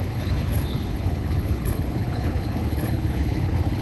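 Steady low rumble of street traffic background noise, unchanging throughout.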